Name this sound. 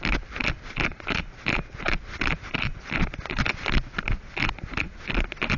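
footsteps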